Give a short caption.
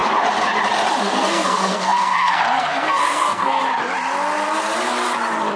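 Drift cars sliding one after another through a tight road corner. Their engines rev up and down as the drivers work the throttle, and the tyres skid and squeal through each slide.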